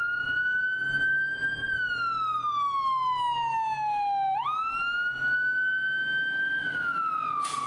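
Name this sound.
fire engine siren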